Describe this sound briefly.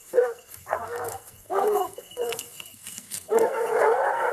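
A pack of Grands Bassets Bleus hounds giving tongue together on the hunt, many baying and howling voices overlapping.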